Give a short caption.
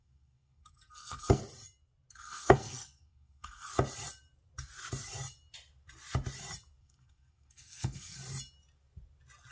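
Chinese vegetable cleaver chopping green bell pepper on a wooden cutting board.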